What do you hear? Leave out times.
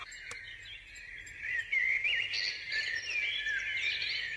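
AuCuTee white noise machine playing a recorded nature track of high, chirping animal calls through its small speaker.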